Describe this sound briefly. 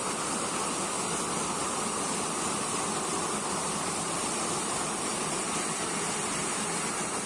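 Loud, steady rush of creek water pouring over rocks.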